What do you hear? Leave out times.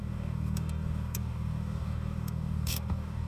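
Mercury outboard motor running steadily while the boat is under way, a low drone.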